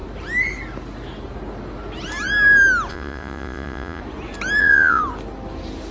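Kitten mewing: three high, thin mews, each rising and then falling in pitch, a short one about half a second in, then two longer ones about two seconds apart.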